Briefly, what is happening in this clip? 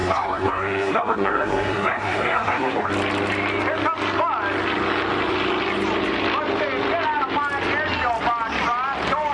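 Propeller aerobatic plane's engine droning overhead during a smoke-trailing display, its pitch sliding up and down as it climbs, turns and dives.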